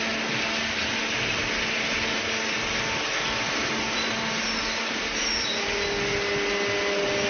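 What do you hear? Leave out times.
Steady hum and whir of a running horizontal cardboard baler and its motors.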